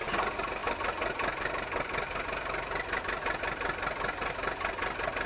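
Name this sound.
engine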